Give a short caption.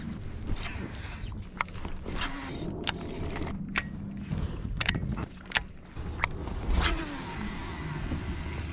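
Baitcasting fishing reel being cranked with a steady whir, with scattered sharp clicks and knocks from handling the rod and gear in a plastic kayak.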